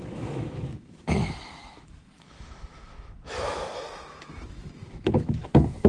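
A person breathing hard while getting seated in a plastic sit-on-top kayak, with two long heavy exhales. Near the end come several loud, quick knocks on the hollow hull.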